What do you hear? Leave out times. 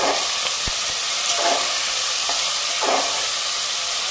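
Chopped onions sizzling in hot mustard oil in an aluminium pressure cooker, stirred with a spatula. The spatula scrapes and clicks against the pot now and then.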